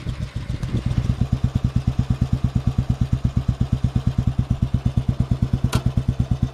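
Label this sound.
motorcycle engine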